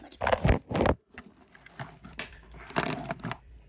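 Knocks, scrapes and rubbing from a phone being handled and turned around, loudest in the first second, then scattered, quieter bumps.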